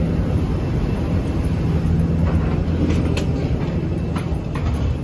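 Steady low hum of aircraft and jet-bridge machinery at an airliner's door. From about two and a half seconds in, scattered clicks and knocks of footsteps and rolling suitcases on the jet bridge floor.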